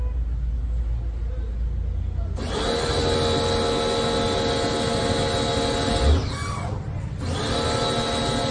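Electric pressure washer's motor and pump running with a steady high whine as the spray gun is triggered, starting about a third of the way in over a low rumble. It stops and winds down briefly near the two-thirds mark, starts again, and cuts off suddenly near the end.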